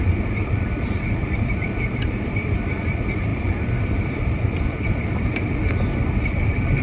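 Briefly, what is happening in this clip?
Steady low rumble of a car driving, with scattered light ticks.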